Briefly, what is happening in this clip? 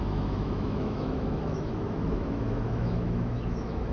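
City street traffic.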